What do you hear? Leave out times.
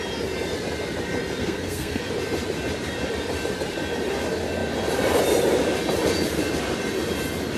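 Freight train of covered hopper cars rolling past, steel wheels clacking over the rail joints in a steady rumble, with a few louder surges as cars go by.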